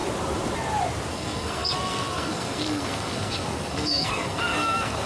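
Several birds calling: scattered short chirps and whistled notes, a sharp call about two seconds in, and two short low calls near the middle.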